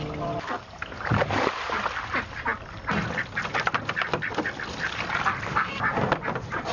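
Domestic ducks quacking loudly and repeatedly, many calls overlapping, growing fainter near the end.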